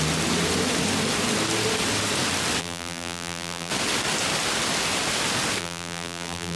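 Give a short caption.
Steady rain falling, with low thunder rumbling under it now and then.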